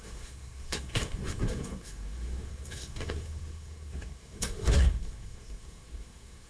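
Knocks and bumps of objects being handled, a cluster about half a second in and one loud thump about four and a half seconds in, over a low rumble.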